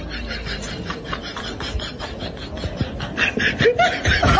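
Laughter: a steady run of quick snickering pulses that grows louder and ends in a loud burst near the end.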